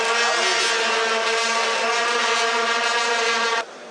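A horn blown in one long, loud, steady note that cuts off suddenly near the end.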